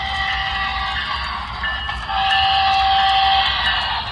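Sound-equipped model GE Evolution Series diesel locomotive running past, its sound unit blowing a multi-chime air horn in two long blasts, one at the start and one from about two seconds in, over the steady rumble of the running train.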